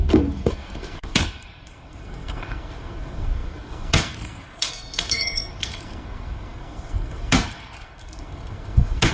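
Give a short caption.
Wooden police baton knocking against hard things: about ten sharp, irregular knocks.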